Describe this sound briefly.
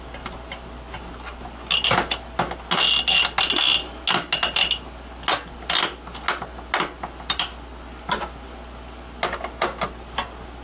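Screwdriver tightening the spring-loaded screws of a server CPU heatsink: irregular clicks and small metallic taps.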